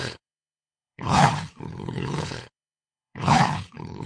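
Snow leopard calling, the same two-part call repeated: a short, loud first part, a brief break, then a longer, softer part. One call is ending at the start, a full call comes about a second in, and another begins about three and a half seconds in.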